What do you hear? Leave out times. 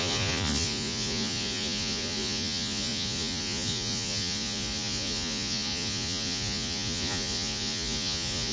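Kitchen mixer tap turned on and running into a stainless steel sink stacked with dishes, the stream splashing over a metal citrus juicer and plates as the sink fills with sudsy water.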